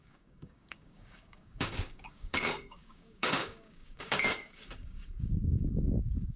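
Small glass tea glasses set down one at a time on a metal tray: four sharp clinks with a brief ringing, about a second apart. Near the end comes about a second and a half of low rumbling noise.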